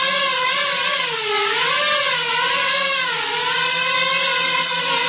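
Fibre-optic FPV quadcopter hovering: its brushless motors and propellers whine steadily, and the pitch wavers gently up and down as the throttle is constantly corrected to hold the hover.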